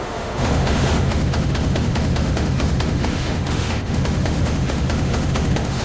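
Sustained automatic gunfire: a rapid, even stream of shots that starts about half a second in and runs on, with a heavy low rumble under it.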